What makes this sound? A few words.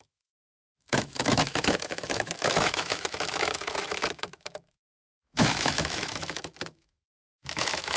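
foliage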